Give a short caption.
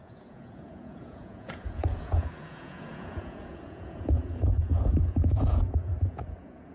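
Handling noise from a smartphone being moved and re-aimed.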